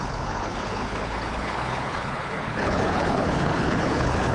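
Road traffic: motor vehicle engines running with tyre noise, getting louder about two and a half seconds in as a vehicle comes close.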